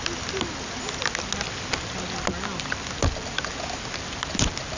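Light rain falling: a steady hiss with irregular sharp taps of drops, three of them louder in the second half.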